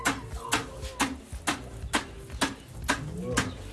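Freshly roasted coffee beans being pounded to powder with a wooden pestle in a wooden mortar: steady thuds about twice a second.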